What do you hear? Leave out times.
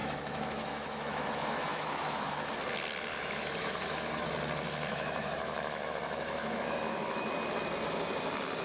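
Turbine-powered Hiller helicopter flying low overhead and past: steady rotor and engine noise with a thin, high turbine whine.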